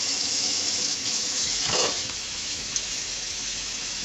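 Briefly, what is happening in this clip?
Kitchen faucet running steadily into a stainless steel sink.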